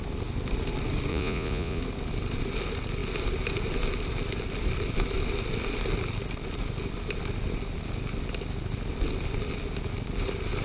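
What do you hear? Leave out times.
Fine snow blowing over a camera lying in the snow, a hissing with light pattering and crackling on the microphone.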